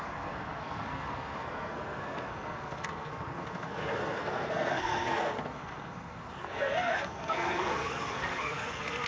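Steady running noise of an RC scale crawler driving over a dirt trail, picked up by a camera mounted on the truck. Voices talk faintly about halfway through and again near the end.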